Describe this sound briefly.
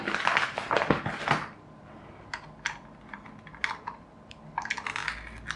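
Plastic clicks, taps and scrapes of a small toy RC car being handled and turned over on a tabletop.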